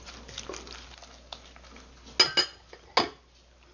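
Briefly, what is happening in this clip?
Wooden spoon stirring and scraping green-onion kimchi in a glass bowl.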